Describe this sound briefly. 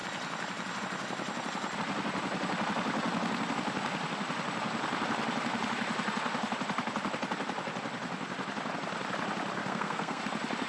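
CH-47 Chinook tandem-rotor helicopter hovering low.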